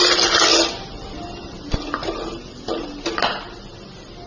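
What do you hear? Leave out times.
Peeled peanuts frying in hot oil in an aluminium pan.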